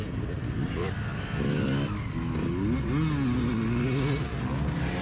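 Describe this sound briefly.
Dirt bike engines revving up and down as the bikes race past and pull away. The pitch rises and falls again and again with throttle and gear changes, and more than one engine is heard at once.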